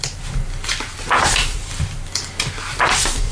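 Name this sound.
book pages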